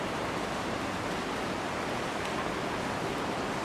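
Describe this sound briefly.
Heavy rain falling steadily, with a few sharp drip ticks in it.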